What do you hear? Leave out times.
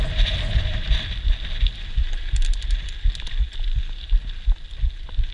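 Mountain bike rolling fast over a gravel track: steady wind rumble on the microphone, with tyre crunch and a running rattle of small clicks from the bike over the stones.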